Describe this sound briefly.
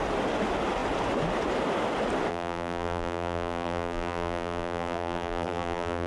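River current rushing over rapids close by, a steady, even rush of water.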